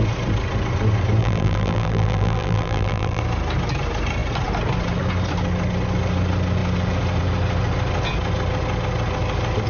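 Heavy military-style vehicle's engine running steadily at low revs as it drives in, with a few faint clicks.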